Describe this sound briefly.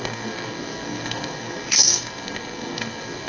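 Flush cutters snipping through the metal pins of a pin header close to their holder strip.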